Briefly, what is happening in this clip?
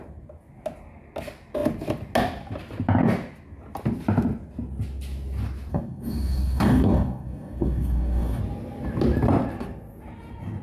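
Irregular plastic clicks, knocks and scrapes as the drain-pump housing of an Indesit condensation dryer is pried loose and handled with a screwdriver.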